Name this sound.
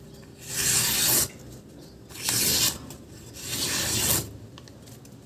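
knife cutting paper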